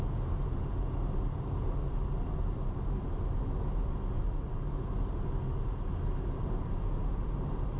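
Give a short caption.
2024 Porsche Cayenne under way: a steady, even rumble of road, tyre and engine noise, mostly low in pitch, with no rise or fall through the stretch.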